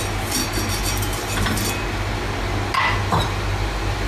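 Oil being wiped across a hot cast-iron pan with a faint rubbing hiss, then two sharp kitchenware clinks about two and a half seconds in, the first one louder.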